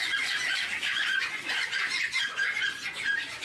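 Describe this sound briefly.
A shar-pei snuffling with short clicks.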